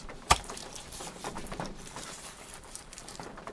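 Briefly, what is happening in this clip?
Stones knocking and clicking as they are set into wet clay by gloved hands.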